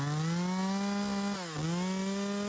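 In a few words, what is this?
chainsaw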